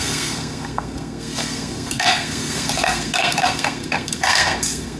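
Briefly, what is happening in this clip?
Plastic toy spoon clicking and knocking in a small plastic toy pot and against toy kitchen pieces.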